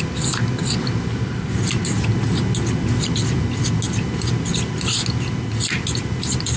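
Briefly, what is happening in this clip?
A paintbrush stroking gesso primer across a masonite board: faint, quick, repeated brush strokes.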